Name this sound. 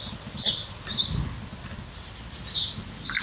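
bird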